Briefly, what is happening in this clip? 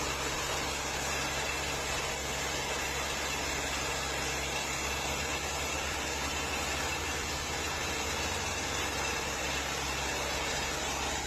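Old tractor engine running steadily at an even pitch while pulling a trailer loaded with logs.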